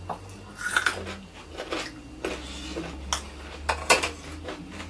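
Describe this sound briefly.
Eating from metal plates: a spoon and fingers clink and scrape against the plates, giving many scattered short clicks.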